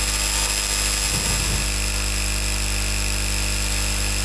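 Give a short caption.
Steady electrical mains hum and hiss, with a few faint scratches of a marker drawing lines on a whiteboard.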